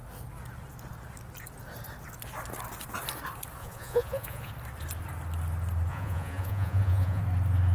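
A dog gives a brief high whine or yip a little over three and a half seconds in, with fainter dog sounds just before it. Underneath is a low rumble that swells in the second half and is loudest near the end.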